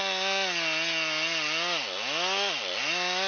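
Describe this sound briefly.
Husqvarna two-stroke chainsaw cutting into a large tree trunk.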